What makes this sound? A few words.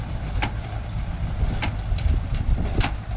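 hay baler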